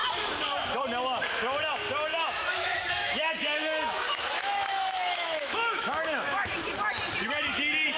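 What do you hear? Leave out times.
Indoor basketball game play on a hardwood court: a basketball bouncing, many sneakers squeaking in short rising and falling chirps, and players and spectators calling out.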